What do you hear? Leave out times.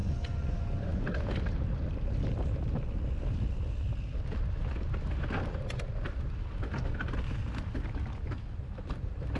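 Wind buffeting the microphone, mixed with the rumble and rattle of a mountain bike ridden over rough sandy ground, with frequent knocks and clicks from bumps.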